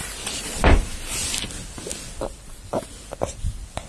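Handling noise as plush toys are shifted about close to the microphone: one sharp thump about a second in, then a brief rustle and a few soft taps.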